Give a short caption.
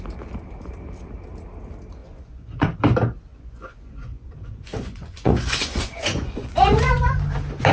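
Brief bits of voice and scattered knocks and clatter over low room noise.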